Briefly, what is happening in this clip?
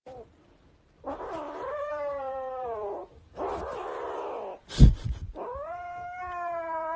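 Kitten yowling in three long drawn-out wails, with a harsh rasping stretch between the first two.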